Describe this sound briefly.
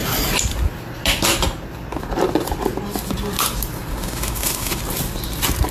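Plastic shrink-wrap on boxes of trading cards being torn off and crinkled by hand, with taps and scrapes of the cardboard boxes being handled.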